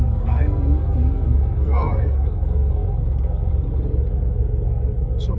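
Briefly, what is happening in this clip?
Inside a semi-truck cab while driving: the diesel engine and road rumble drone steadily and low.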